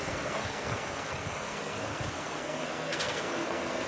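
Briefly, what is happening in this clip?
Steady rushing noise of rain and a loaded Mitsubishi Fuso dump truck rolling slowly down a wet road.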